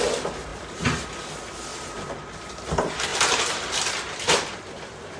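A few scattered knocks and clatters of household things being handled and set down, with short rustling bursts between them.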